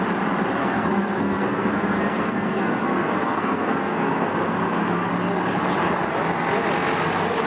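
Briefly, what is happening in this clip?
A pack of Bomber-class stock cars racing together, their engines running loud and steady.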